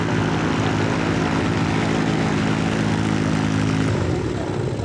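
SkyCycle weight-shift ultralight trike's pusher engine and propeller running steadily as the trike taxis past. The engine tone drops away suddenly about four seconds in.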